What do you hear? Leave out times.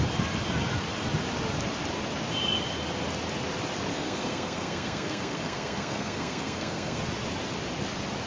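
Heavy monsoon rain pouring down steadily.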